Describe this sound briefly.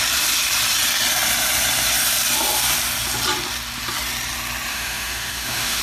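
Bacon bits and vinegar dressing sizzling on the griddle plate of a Power Smokeless Grill while a spatula scrapes and scoops them up, with a few clicks of the spatula on the plate.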